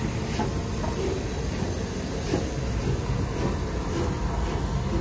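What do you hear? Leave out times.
Bulleid Battle of Britain class steam locomotive moving slowly past, with a steady hiss of steam from around its cylinders and a few soft knocks from the wheels and motion.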